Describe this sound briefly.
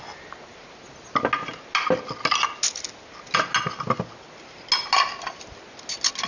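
Dishes and cups clinking and knocking together in small clusters of light, sharp clinks as a table is cleared.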